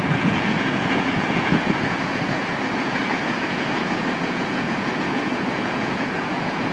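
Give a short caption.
Covered hopper cars of a freight grain train rolling past on the rails.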